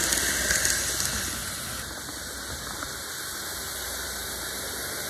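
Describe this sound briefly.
N scale model train running on its track.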